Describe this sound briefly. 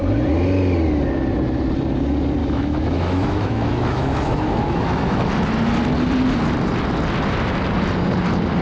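The inline-four engine of a 2008 Kawasaki ZX-10R Ninja sport bike, heard from the rider's seat.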